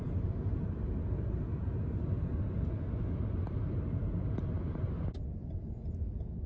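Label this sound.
car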